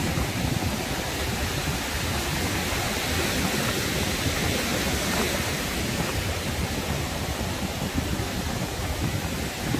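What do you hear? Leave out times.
Rough sea surf breaking steadily on the beach during a storm swell at high tide, with wind rumbling on the microphone.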